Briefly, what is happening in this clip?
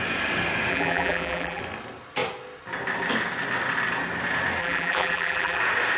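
Trix Express H0 model trains running: a steady whir of small electric motors and wheels on the track.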